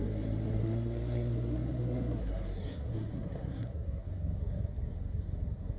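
2014 Arctic Cat side-by-side's engine running above idle while parked, then its revs falling about two seconds in and running rougher at a low idle. The engine sound drops away right at the end as it is switched off.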